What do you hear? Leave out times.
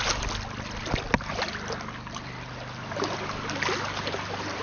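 Footsteps splashing and sloshing through knee-deep shallow seawater, at an uneven wading pace, over a low steady hum.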